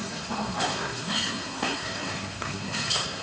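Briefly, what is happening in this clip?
Plates, bowls and cutlery clinking at a buffet, over voices in the background.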